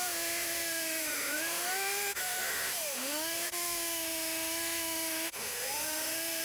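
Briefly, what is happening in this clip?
Gas chainsaw running hard while carving wood. It is held at a steady high pitch through longer cuts.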